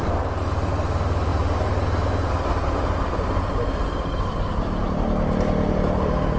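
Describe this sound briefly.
Motorcycle engine running under way, with wind and road noise rushing over the bike-mounted camera's microphone.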